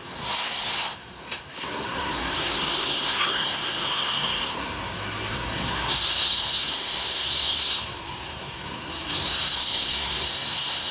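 Repeated bursts of harsh hissing noise from coil-spring metalworking: four bursts, each one to two seconds long, with short quiet gaps between them.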